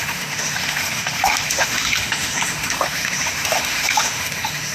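Bare feet wading through shallow muddy water, with scattered small sloshes and drips and a larger splash near the end.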